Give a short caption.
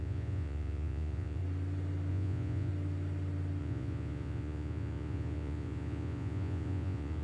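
A Nissan 4x4's engine running steadily at a constant speed, a low, even drone with no revving.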